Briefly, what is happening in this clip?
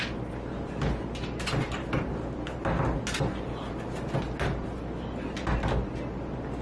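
A border collie pushing and pawing an empty collapsible dog bowl on a laminate floor, giving irregular knocks and clatters as the bowl hits and scrapes the floor.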